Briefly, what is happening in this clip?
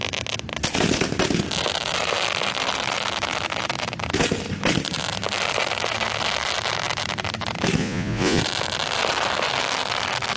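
Ground-level fireworks going off.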